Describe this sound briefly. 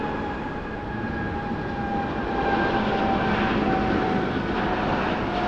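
Boeing 747-8 freighter's four GEnx turbofans at takeoff power as it rolls and lifts off.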